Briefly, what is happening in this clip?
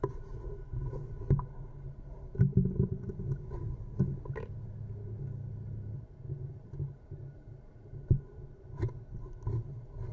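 Water heard through a camera underwater.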